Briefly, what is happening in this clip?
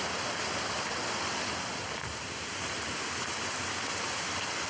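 Steady rushing of a fell stream, with wind on the microphone.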